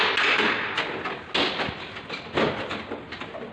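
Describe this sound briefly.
Sharp clacks and knocks from the casing of a Carrier split-type air conditioner's wall-mounted indoor unit being handled and fitted.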